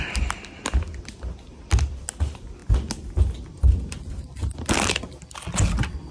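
Plastic packaging of a bag of jelly-stick snacks crinkling in the hand, over soft steps about twice a second, with a brief louder rustle about four and a half seconds in.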